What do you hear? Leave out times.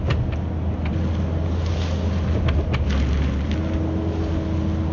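Kubota SVL75-2 compact track loader's diesel engine running steadily under load while it carries, dumps and pushes dirt over a culvert pipe. The engine's pitch steps up and down a few times, with scattered clanks and rattles from the tracks and bucket.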